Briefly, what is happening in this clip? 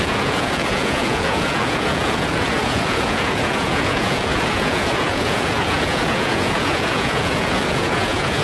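Steady rumbling road and wind noise of a vehicle on the move, heaviest in the low end, with no clear engine note standing out.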